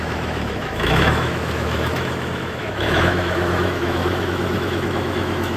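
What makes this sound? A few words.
tractor engine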